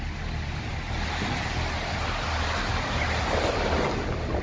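Hurricane-force wind driving heavy rain, a steady rushing noise with a low rumble underneath.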